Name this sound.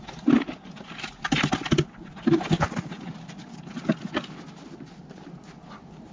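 footsteps in snow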